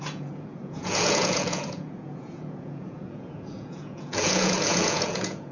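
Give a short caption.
Sewing machine stitching a pearl-beaded lace edging onto a fabric strip.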